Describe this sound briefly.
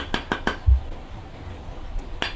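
A metal kitchen utensil clinking rapidly against cookware in three quick runs of ringing strikes, the last run the longest.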